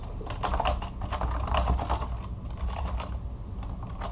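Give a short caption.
Typing on a computer keyboard.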